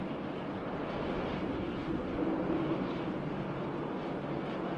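Jet airliner engines running steadily, an even noise with a faint hum that swells slightly about halfway through.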